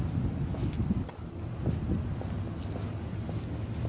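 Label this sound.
wind noise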